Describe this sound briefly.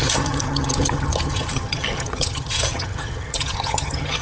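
A person eating instant noodles close to a clip-on microphone.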